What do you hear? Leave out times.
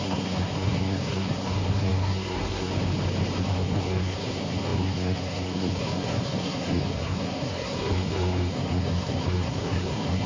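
Single-engine Cessna's piston engine and propeller running steadily in flight, heard from inside the cockpit as a low, even drone.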